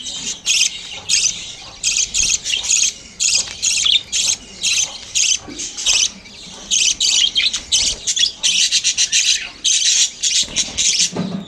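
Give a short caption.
Budgerigars chattering: a dense, unbroken stream of rapid high chirps and squawks, several birds calling over one another.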